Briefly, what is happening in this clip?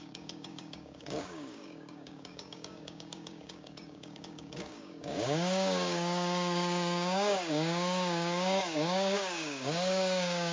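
Two-stroke chainsaw ticking over at idle.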